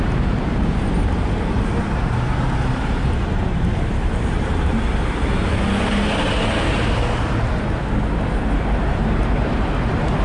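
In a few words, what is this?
traffic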